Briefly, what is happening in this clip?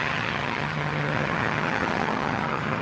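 Traffic on a multi-lane city road: a steady noise of cars passing, with the low hum of engines rising and falling.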